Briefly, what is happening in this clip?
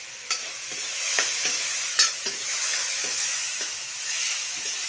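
Onion-tomato masala sizzling in oil in an iron kadai.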